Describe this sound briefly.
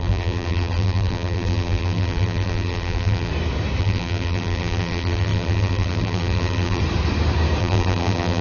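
Freight train cars (stack container well cars, gondolas, tank cars and boxcars) rolling past close by: a steady heavy rumble of steel wheels on rail.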